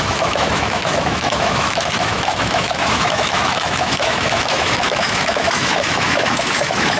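Hooves of a pair of grey draught horses clip-clopping on the road as they pull a wooden horse tram, with the tram's wooden body rattling and knocking.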